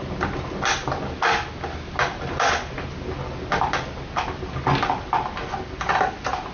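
Irregular light clicks and taps of small parts and plastic being handled inside the black plastic housing of a De'Longhi Special.T tea machine as the small Phillips screws holding its circuit board are taken out. About ten sharp clicks, two of them louder than the rest.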